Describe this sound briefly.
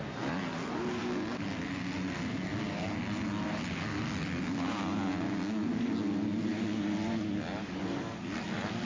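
MX2 motocross bikes' 250cc four-stroke engines racing, revving up and down without pause, their pitch rising and falling with every throttle change.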